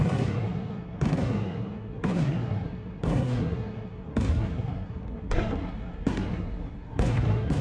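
Daylight aerial fireworks shells bursting overhead: a steady run of loud bangs about once a second, each followed by a fading echo, over a constant low rumble. The bangs come faster near the end.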